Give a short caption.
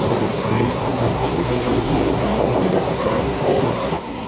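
Veneer clipper running, its conveyor rollers and belts carrying a veneer sheet through with a steady mechanical noise and low hum.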